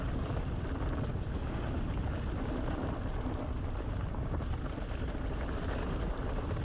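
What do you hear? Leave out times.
Steady wind rumble buffeting the microphone of a riding mountain biker's camera, mixed with the bike's rattle and tyre noise on the trail.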